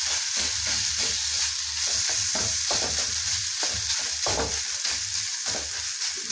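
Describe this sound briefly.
Khoya frying in ghee in a brass kadhai: a steady sizzle, with a spatula stirring and scraping it around the pan.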